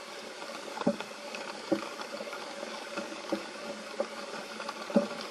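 Light rain pattering on forest leaves, with several louder single drops striking close by, about a second apart, over a faint steady hum.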